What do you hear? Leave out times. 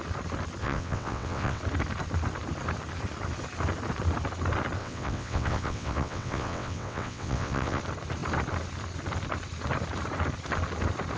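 Long-tail boat under way: the steady drone of its engine under heavy wind buffeting on the microphone and the rush of water past the hull.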